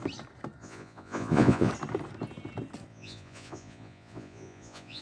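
Pigeons being handled at wooden, mesh-fronted cages: scrabbling, fluttering and knocks against the wood, loudest about a second in. A few short, high rising chirps from birds come through now and then.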